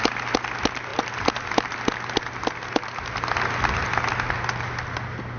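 Audience applauding, with one clapper close by keeping about three claps a second; the applause dies away near the end.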